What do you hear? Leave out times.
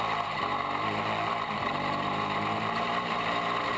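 Yamaha YFZ450 sport quad's single-cylinder four-stroke engine under riding load, revving up and falling back again and again as the throttle is worked. It is heard close up from a camera on the quad's front end.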